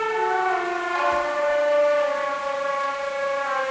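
Flute and cello playing slow, held notes that step downward in pitch, each note ringing on into the next in a reverberant concert hall.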